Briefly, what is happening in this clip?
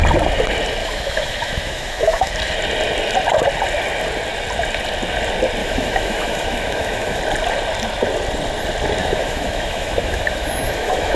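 Water heard underwater by a submerged camera.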